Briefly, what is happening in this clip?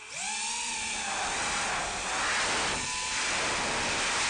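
FPV racing quadcopter's brushless motors and propellers whining, the pitch dipping and climbing with the throttle, under heavy wind rush on the onboard camera's microphone.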